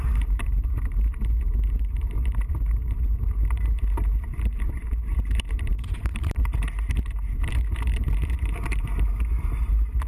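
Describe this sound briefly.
Wind and ride rumble buffeting the microphone of a camera mounted on a mountain bike riding a rocky dirt trail, with frequent rattles and knocks from the bike over the rough ground.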